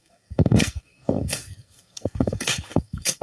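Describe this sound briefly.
Short curved hand blade chopping and scraping grass and soil along a footpath while weeding.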